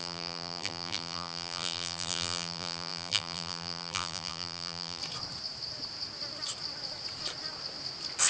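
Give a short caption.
Steady high-pitched drone of insects calling in the forest.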